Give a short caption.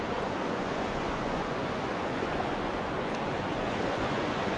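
Fast-flowing river water rushing steadily over rocks.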